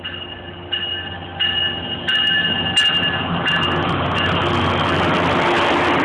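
BL20 diesel locomotive arriving and passing close by, its bell ringing about one and a half strikes a second over the steady hum of its engine. As the bell fades about three and a half seconds in, the louder, even rolling noise of the passenger coaches going past takes over.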